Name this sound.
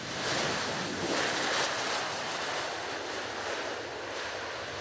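jet airliner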